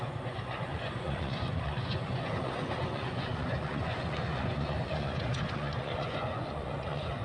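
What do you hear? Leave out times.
Passenger train running on the rails with a steady rumble and clatter.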